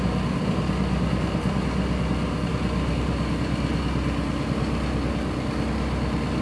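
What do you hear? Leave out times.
Petrol-engined tamping rammer (jumping jack compactor) running at working speed, its foot pounding rapidly and steadily into loose dirt fill to compact a floor base.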